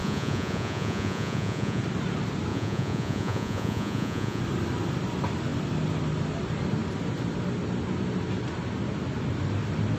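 Steady, loud low rumble with no clear rhythm or break, like a nearby engine or street traffic.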